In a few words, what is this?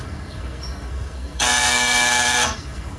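door buzzer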